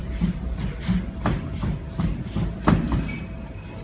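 Boston Dynamics Spot Mini quadruped robot's feet stepping on a hollow stage: a quick run of dull thuds, a few per second, with two sharper knocks, the louder about three seconds in.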